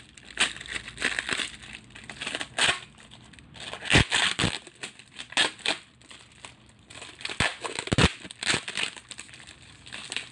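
Tan packing tape being unwound and peeled off a plastic-wrapped parcel, crackling and crinkling in irregular pulls, with a few louder crackles around the middle and near the end.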